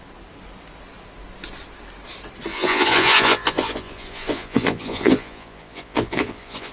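Loft floor boards being handled and fitted over the joists: a scraping slide about two and a half seconds in, then several sharp knocks as boards are set and pressed into place.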